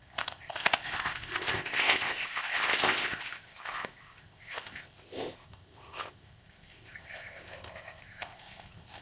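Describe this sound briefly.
Footsteps and rustling through grass and dry leaf litter, with irregular crunches and crackles of dry leaves underfoot.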